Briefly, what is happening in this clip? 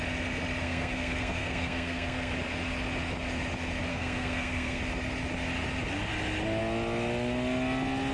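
BMW R 1250 GS Adventure Rally's boxer-twin engine running under a ride.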